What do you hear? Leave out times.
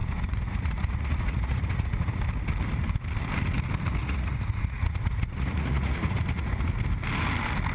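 Loud, steady rush of freefall wind buffeting a skydiver's camera microphone.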